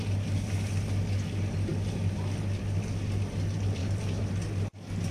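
Electric stone wet grinder running steadily, its drum turning against the stone roller as it grinds coarse peanuts and split chickpeas, with a constant low motor hum. The sound drops out for an instant about four and a half seconds in.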